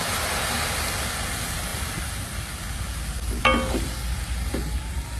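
Water poured into a hot steel kadai of frying soya chunks, sizzling up as it hits the hot oil and then dying down to a softer sizzle as it is stirred. A short sharp sound comes about three and a half seconds in.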